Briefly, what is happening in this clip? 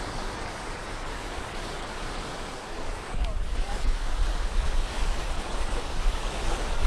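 Surf breaking on the shore with wind buffeting the microphone.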